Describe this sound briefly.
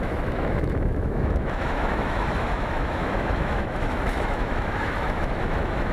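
Wind rushing over the microphone of a #18 keyfob camera riding on a flying Easystar RC plane, mixed with the plane's electric motor and propeller. The noise is steady and heavy in the low end, and a higher hiss drops away briefly several times.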